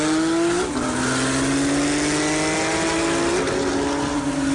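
Car engine at full throttle in a roll race, its pitch climbing steadily and dropping sharply at two upshifts, about half a second in and about three and a half seconds in.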